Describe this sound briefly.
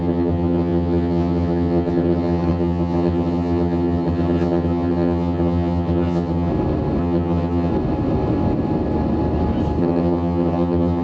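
Cabin noise of an Airbus A320-232 in flight, heard from a window seat over the wing: its IAE V2500 jet engines and the airflow give a steady rumble with a few steady whining tones, running at climb power just after takeoff.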